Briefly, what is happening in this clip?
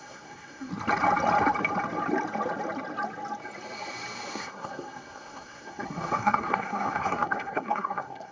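Scuba diver's regulator breathing underwater.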